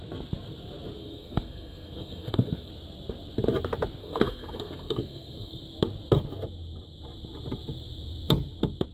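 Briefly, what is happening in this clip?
Irregular light clicks and taps of a metal probe and fingers working at a flat ribbon-cable connector on an LCD TV main board, over a steady high hiss.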